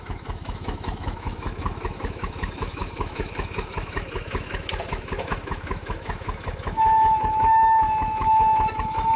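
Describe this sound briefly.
IMT 549 DV tractor's diesel engine running with a regular pulsing beat while a Vicon CM 165 rotary disc mower cuts grass.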